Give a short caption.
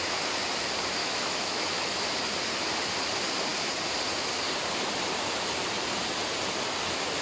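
Waterfall pouring.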